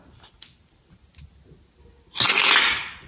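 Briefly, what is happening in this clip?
Hands rubbing and handling a liquid-filled latex balloon.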